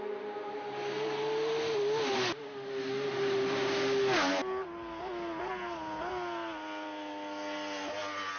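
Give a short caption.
MV Agusta F3 675 racing motorcycle's inline three-cylinder engine at race revs, passing close by several times, the engine note climbing and dropping as it comes through and changes gear. The sound cuts off abruptly between one pass and the next.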